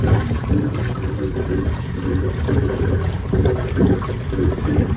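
Water running steadily into a kitchen grease trap through its freshly cleaned inlet, splashing into the tank: the inlet now takes the flow easily. It cuts off suddenly at the very end.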